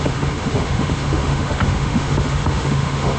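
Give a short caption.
Off-road vehicle engine idling steadily, with a few sharp clicks and knocks on top.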